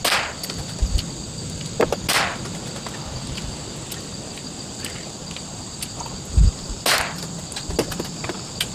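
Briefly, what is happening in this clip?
Bergara BMR bolt-action .22 LR rimfire rifle firing and being worked at the bench: sharp cracks and clicks at irregular intervals.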